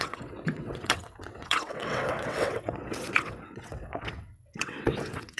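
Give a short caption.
Close-miked eating: a person chewing and biting meat on the bone with rice, giving irregular wet chewing and crunching bites.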